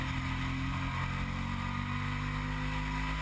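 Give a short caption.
Yamaha TDM 900's parallel-twin engine running under way, heard on board the bike.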